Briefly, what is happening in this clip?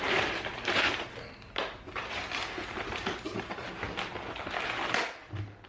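Packing material and cardboard rustling and crinkling as hands dig through a shipping box, with several sharp cracks.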